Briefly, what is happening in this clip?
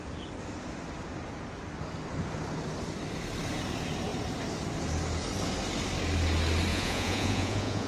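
Street traffic noise.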